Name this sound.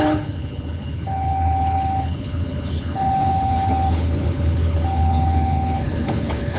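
level crossing alarm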